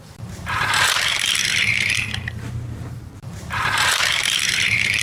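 Wooden toy train engine rolling down a plastic ramp track, its wheels rattling in two stretches of about two seconds each, each with a sharp clack partway through.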